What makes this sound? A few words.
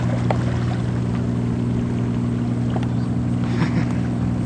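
wading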